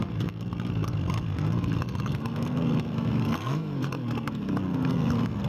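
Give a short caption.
1975 Suzuki GT750's liquid-cooled three-cylinder two-stroke engine idling, heard close behind its mufflers, with about four quick blips of the throttle that rise and fall back to idle.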